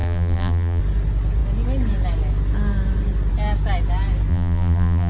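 A steady low drone of an engine running nearby, even in level throughout, with quiet talking over it.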